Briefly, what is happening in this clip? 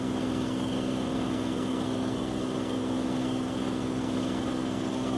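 Cirrus SR22's six-cylinder piston engine and propeller droning steadily in cruise, heard from inside the cabin.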